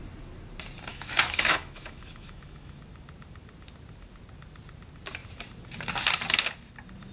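Paper notebook pages being turned by hand: two brief rustling flips, about one and a half seconds in and again just after six seconds.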